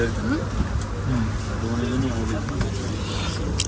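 Steady low hum of a turboprop airliner's engine running on the ground, heard inside the cabin, with people talking over it.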